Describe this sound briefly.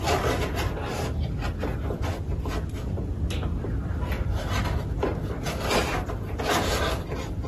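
Phillips screwdriver working the screws of the metal carburetor bracket on a riding mower engine: faint scraping and rubbing with small metal clicks and taps.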